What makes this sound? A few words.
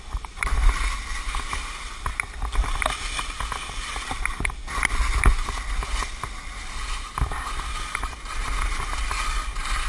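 skis on snow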